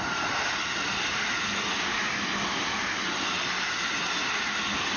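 Two coupled JR 211 series electric multiple units passing close by: a loud, steady rush of wheels on rails that holds the whole time.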